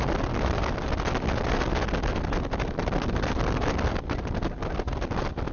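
Steady wind rush buffeting the microphone on a fast-moving ski boat, mixed with the boat's engine and the churning of its wake.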